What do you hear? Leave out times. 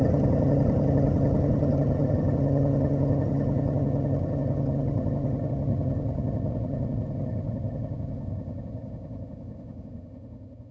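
An engine running at a steady speed, with a deep, even drone.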